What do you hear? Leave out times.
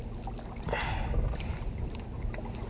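Water sloshing against the hull of a drifting small boat under a low wind rumble.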